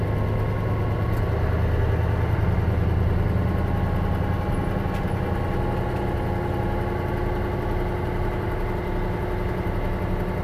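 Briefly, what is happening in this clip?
2002 Mitsubishi Fuso Aero Bus (KL-MS86MP) diesel engine running while the bus drives, heard from inside the coach.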